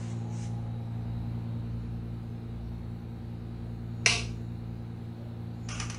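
A steady low hum with two short, sharp snaps: the first and louder about two-thirds of the way in, the second about a second and a half later.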